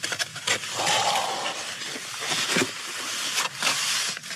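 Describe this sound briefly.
Handling of a takeaway meal: a paper bag rustling and a polystyrene clamshell box being lifted out, set down and opened.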